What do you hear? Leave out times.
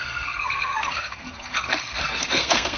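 Radio-controlled Axial SCX10 crawler's electric motor and gears whining as it climbs rock, the pitch wavering up and down with the throttle.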